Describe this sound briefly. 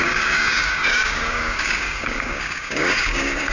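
Dirt bike engines running hard, revving up again and again in rising runs as the bikes accelerate through the gears. A few sharp knocks are heard along the way.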